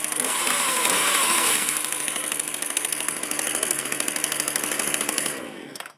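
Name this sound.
chainsaw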